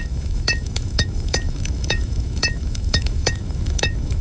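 Hammer striking an anvil in a steady rhythm, about two blows a second, each blow ringing with a bright metallic tone, over a low steady rumble.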